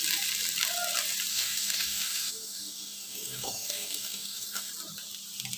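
Vegetables and scrambled egg sizzling in a wok over full flame, a steady high hiss. About two and a half seconds in the sizzle drops to a softer hiss with light rustles and ticks as boiled noodles are dropped into the pan, over a steady low hum.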